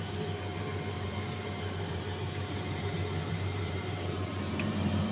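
Beverage display fridge running with its condenser fan reconnected: a steady low electrical hum from the compressor and fans over a light airy rush.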